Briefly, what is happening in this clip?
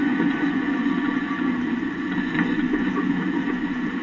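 Off-road vehicle driving slowly over rough grass, heard from under the chassis at the rear axle: engine and drivetrain running steadily.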